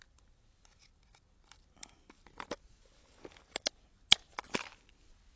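Clear plastic tackle box being handled: light clicks and rattles as soft lures are picked from its compartments, then sharp plastic clicks as the lid is shut and its latch snapped, the loudest about four and four and a half seconds in.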